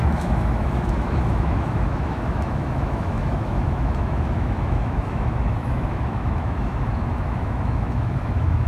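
Outdoor city ambience: a steady low rumble of passing traffic with no distinct events.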